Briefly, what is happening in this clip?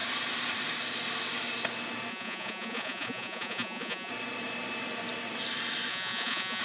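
Handheld plasma cutter cutting sheet metal.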